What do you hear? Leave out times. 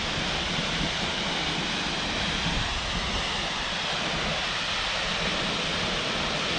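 The Cascade du Rouget's two falls pouring down a rock face onto stone: a steady rush of falling water with a deep rumble underneath.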